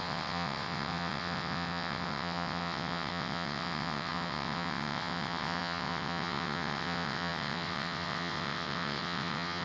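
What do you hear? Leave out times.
Montgomery Ward riding lawn mower's engine running steadily at an even speed.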